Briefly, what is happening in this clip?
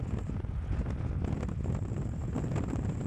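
Steady road and wind noise of a vehicle driving along, with wind buffeting the microphone.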